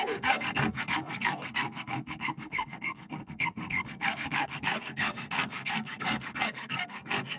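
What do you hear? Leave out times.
Hand file rasping back and forth in quick strokes on the cut edge of a Chevrolet S10 rear door's sheet metal, deburring the hole cut for a speaker.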